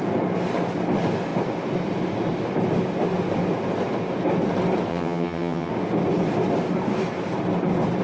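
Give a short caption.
JR Kyushu 303 series electric train running at speed, heard inside the motor car MoHa 303-103. Wheels click over rail joints throughout, above a steady low running hum.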